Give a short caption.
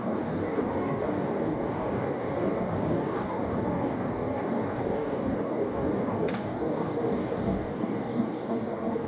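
Southeastern electric multiple-unit trains running close by along the platform: a steady, loud rumble of wheels on rail, with scattered clicks and a faint high whine.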